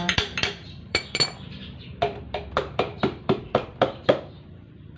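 Metal hand tool clinking against the nuts and studs of a motorcycle engine's cylinder block as it is fastened during a top-end rebuild: a few quick clinks, then an even run of about four ringing clinks a second that stops shortly before the end.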